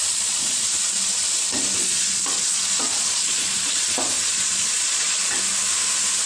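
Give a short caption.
Sliced onions sizzling steadily in hot oil in a metal kadhai.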